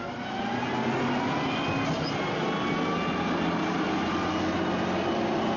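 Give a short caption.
Automated side-loader garbage truck's diesel engine as it pulls away.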